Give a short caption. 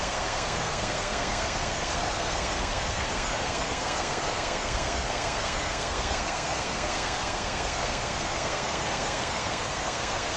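Steady rain falling, a continuous even hiss, with a few soft low rumbles now and then.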